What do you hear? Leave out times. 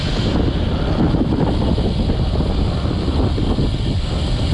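Wind buffeting the microphone of a handlebar-mounted camera on a road bike at about 30 km/h, with tyre noise from the road: a steady rumbling rush.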